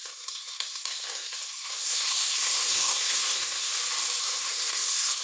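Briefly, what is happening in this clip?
Garlic-ginger paste dropped into hot oil and browned onions in a steel pot, frying with a sizzle.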